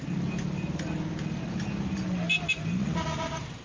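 Busy street traffic: motorcycle and car engines running, one engine's pitch dipping and then climbing again near the end, with a short horn toot just after three seconds. The sound cuts off suddenly at the end.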